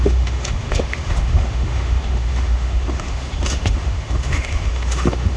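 Footsteps on a dirt path: scattered, uneven soft steps over a steady low rumble.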